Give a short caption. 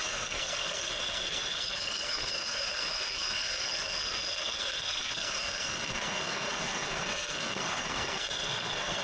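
Crickets and other night insects chirping in repeated short, high trills over a steady high whine.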